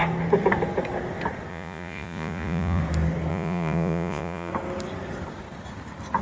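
A low, steady engine hum with scattered sharp clicks over it.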